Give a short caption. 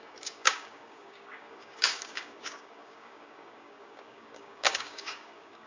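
Sharp plastic clicks and snaps, single and in quick clusters, as a laptop keyboard's retaining latches are pried loose with a plastic pry tool.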